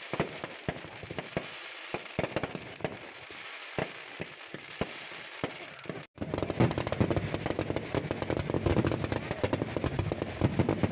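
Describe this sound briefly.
Aerial fireworks going off: dense crackling of bursting shells with scattered sharp bangs.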